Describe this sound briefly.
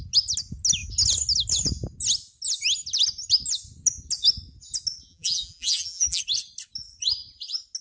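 Flock of saffron finches chirping, many short high notes overlapping without a break.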